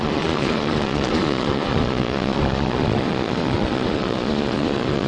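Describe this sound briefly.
Steady rushing of spillway water, mixed with wind buffeting the microphone.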